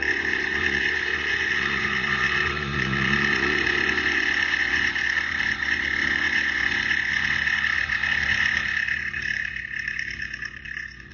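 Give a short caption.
Motorcycle engine and wind noise at highway speed.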